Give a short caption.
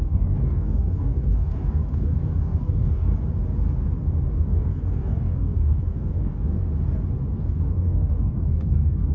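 Low rumble of a car's engine and tyre noise while driving on a paved road.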